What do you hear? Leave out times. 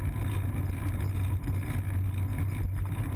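Steady low rumble of wind and road vibration picked up through a seat-post-mounted GoPro Hero 2 on a moving bicycle, with a constant deep hum.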